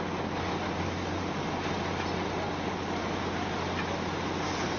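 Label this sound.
engine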